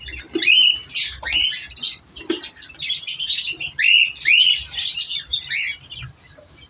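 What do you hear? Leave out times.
Budgerigars chirping and chattering: many short rising chirps.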